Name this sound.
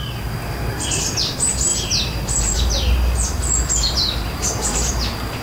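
birds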